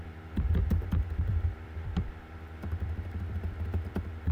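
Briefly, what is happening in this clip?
Computer keyboard typing: irregular runs of quick key clicks.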